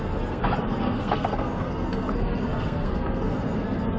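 Cabin noise of a Ford Raptor pickup crawling slowly over a rocky dirt trail: a steady low rumble of engine and tyres, with a few faint clicks and knocks.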